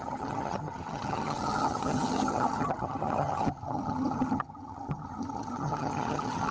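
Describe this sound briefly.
Underwater sound picked up through a camera held below the surface: a muffled, steady gurgling and sloshing of water.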